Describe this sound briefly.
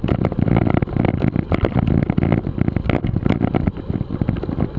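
Mountain bike rolling fast over a gravel dirt road: tyre rumble and rattling from the bike, with wind buffeting the camera's microphone.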